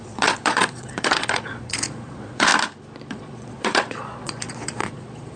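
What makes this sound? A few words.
plastic jars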